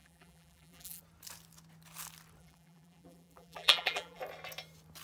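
Loose steel nuts and disc-harrow hardware being handled, with small clinks and taps, then one sharp metallic clank about four seconds in that rings for most of a second.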